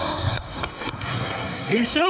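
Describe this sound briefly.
Basketball game on a hardwood gym floor: the ball bouncing, sneakers squeaking, and players and spectators shouting, all echoing in the large hall.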